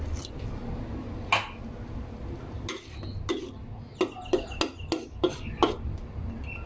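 Metal spatula knocking and scraping against a wok while stirring chopped bottle gourd. One knock comes early, then a run of sharp clinks, about three a second, in the second half.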